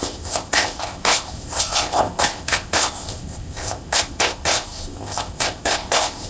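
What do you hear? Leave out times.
Tarot cards being shuffled by hand.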